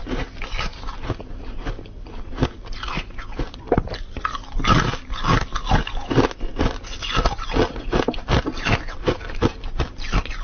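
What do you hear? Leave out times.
Refrozen foam ice being bitten and chewed close to the microphone: a dense, continuous run of crisp crunches and crackles as the frozen foam breaks between the teeth.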